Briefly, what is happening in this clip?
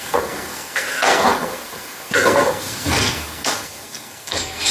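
Aluminium Festool LR 32 perforated guide rail being slid and shifted across a workbench top.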